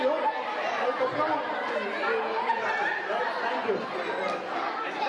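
Many voices talking at once: steady crowd chatter of party guests in a large room.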